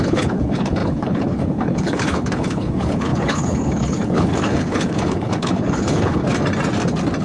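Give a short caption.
Horse-drawn cart rolling.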